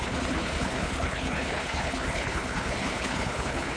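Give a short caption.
John Deere two-cylinder tractor engine running steadily under load as it drives a one-row Fox forage chopper cutting standing corn, the chopper running along with the engine.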